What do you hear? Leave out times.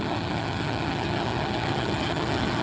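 Mitsubishi Fuso 6x2 truck's 220 PS diesel engine running as it drives past.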